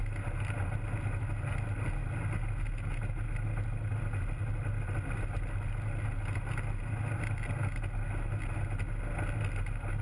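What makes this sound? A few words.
ultralight engine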